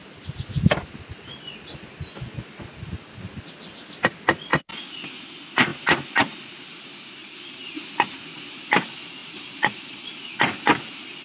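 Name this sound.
machete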